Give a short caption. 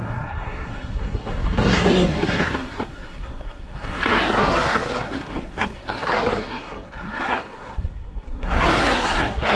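Skis scraping and hissing over rough, chopped-up snow, surging with each turn, with wind buffeting the microphone.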